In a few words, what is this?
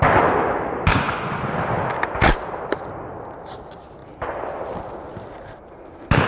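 shotgun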